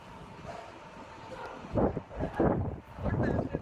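Handling and rubbing noise on a phone microphone as its holder runs with it. Uneven thumps and scuffs start about two seconds in, with a voice near the end.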